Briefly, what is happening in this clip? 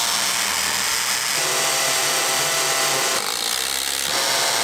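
A power tool running steadily with a harsh, hissing noise and a faint steady whine, its sound shifting a few times.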